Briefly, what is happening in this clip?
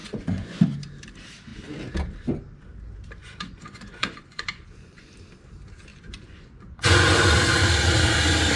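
Light handling knocks and clicks.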